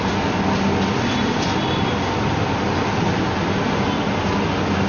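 Jalebi frying in a wide pan of hot oil: a steady sizzling hiss over a low steady hum, with a few light clicks of the frying utensils.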